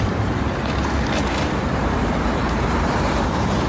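A single thump right at the start as a heavy bag of pet food is set down in a car's boot, then steady outdoor street and traffic noise with wind rumbling on the microphone.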